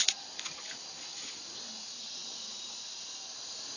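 A brief rustle of handling noise at the start, then faint steady background hiss with a thin high-pitched whine.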